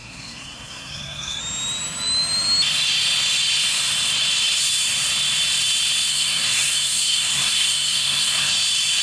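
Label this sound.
helicopter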